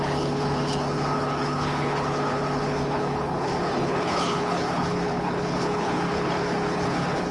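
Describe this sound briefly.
Inside a MAN articulated electric trolleybus: a steady electric hum and whine from the drive, several tones held evenly over a bed of running noise.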